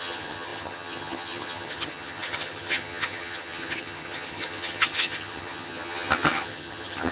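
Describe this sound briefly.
Hand dishwashing at a sink: water running steadily while dishes and cutlery clink and knock now and then.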